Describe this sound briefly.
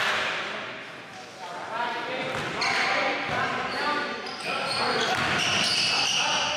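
Basketball game on a gym court: the ball bouncing and players' voices echoing in the hall.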